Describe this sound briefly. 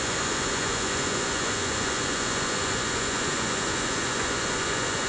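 Hot-air heat gun blowing steadily: an even rushing hiss with a faint steady hum. It is heating the board to melt the solder under a surface-mount regulator chip so the chip can be lifted off.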